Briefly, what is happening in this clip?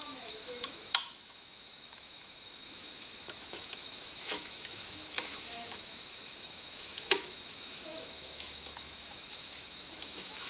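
Irregular sharp clicks and taps from a plastic hook and rubber bands against a plastic loom board, as bands are stretched, pulled and hooked over the pegs.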